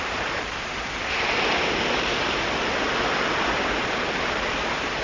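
Steady hiss of noise with no distinct events, growing a little louder about a second in and holding.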